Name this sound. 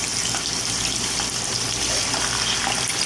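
frying food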